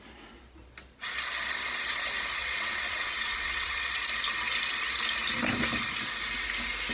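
Bathroom tap turned on about a second in and left running steadily into the sink, with one short knock about four seconds later.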